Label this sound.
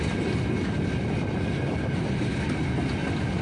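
freight train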